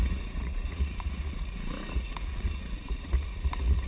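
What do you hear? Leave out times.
Dirt bike engine running on and off the throttle as the bike rides down a rough trail, with irregular low thumps and rattles throughout.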